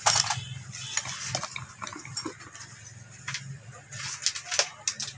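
Scattered light clicks and taps of wire and small tools being worked into the terminals of a switch board, over a faint steady low hum.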